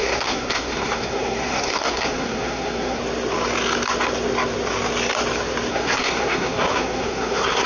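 Scissors cutting through cardstock: about a dozen separate sharp snips, irregularly spaced, as slits are cut into the card up to a score line.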